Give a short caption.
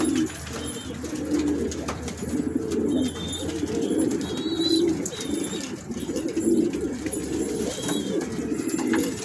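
A flock of domestic pigeons cooing continuously, many birds calling over one another.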